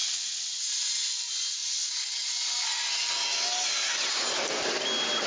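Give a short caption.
Cordless drill run in a rapid series of short trigger bursts with a steady high whine, drilling into a white StarBoard polymer sheet.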